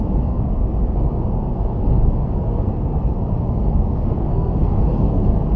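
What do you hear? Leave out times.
Toyota Auris driving at motorway speed, heard from inside the cabin: a steady low rush of tyre and wind noise.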